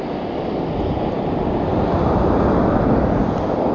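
Wind buffeting the microphone over the rush of surf breaking on the beach, swelling to a peak about three seconds in.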